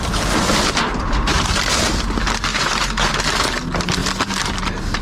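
Plastic and paper bags rustling and crackling as hands rummage through rubbish inside a wheelie bin.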